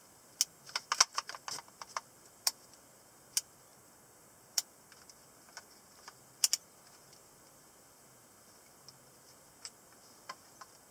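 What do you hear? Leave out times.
CW-1 stun gun arcing across its electrodes in four loud bursts.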